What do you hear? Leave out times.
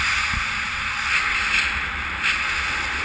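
Steady rush of airflow over the camera microphone while flying fast under a speed wing.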